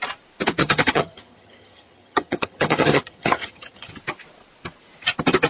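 Small hammer tapping a trigger pin back into a Porter Cable FN250C finish nailer, in several quick bursts of light metal-on-metal taps.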